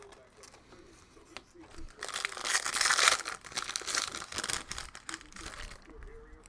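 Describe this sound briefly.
Plastic shrink wrap and a foil wrapper on a baseball card box being torn open and crumpled by hand. It is an irregular crinkling.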